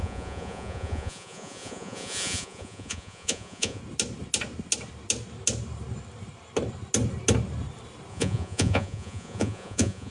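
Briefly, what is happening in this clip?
Hammer tapping a new pinion seal into a 1999 Chevrolet Silverado's front differential.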